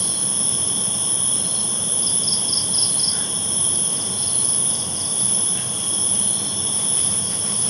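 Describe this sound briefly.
Night insect chorus: a steady, shrill, high-pitched trill.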